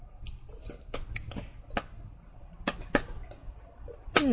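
Scattered sharp clicks and taps of a CD album's photobook and cardboard box being handled and set back in the box, with a short falling vocal sound near the end.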